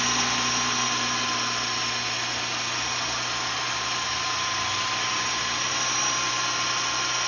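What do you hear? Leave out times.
Walkera Lama 400 coaxial electric RC helicopter spooling up.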